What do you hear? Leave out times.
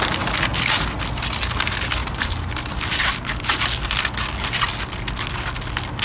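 Crisp kale leaves rustling and crinkling as they are handled and gathered into a bunch, an irregular run of small crackles.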